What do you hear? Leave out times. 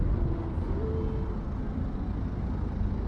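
City street ambience: steady road traffic from passing vehicles, with faint voices of passers-by now and then.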